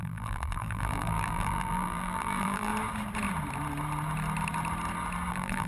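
Honda Civic 1.3's four-cylinder engine heard from inside the cabin, pulling hard on a rally stage with road and tyre noise underneath. Its note holds, drops once about three and a half seconds in, then runs steady and climbs again near the end.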